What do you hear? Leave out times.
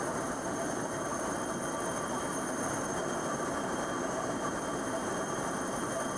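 Wakely roller grinder running steadily while rolling feed grain, a dense continuous machine noise with a few steady high whining tones, as the rolled grain pours from its discharge spout onto a heap.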